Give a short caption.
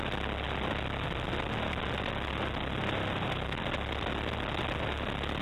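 Kawasaki Brute Force 750 ATV's V-twin engine with a Muzzy aftermarket exhaust, running steadily at trail-riding pace, heard loud and close from a camera on the front rack, under a dense rushing noise from the ride.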